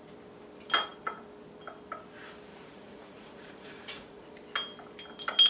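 A paintbrush clinking against glass as it is dipped into a shot glass of glue-and-coffee mix and worked against a glass jar: a few scattered light taps, some with a brief high ring, the loudest near the end.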